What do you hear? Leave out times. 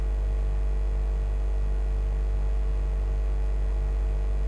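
A steady low hum with a faint hiss and faint steady tones above it, unchanging throughout.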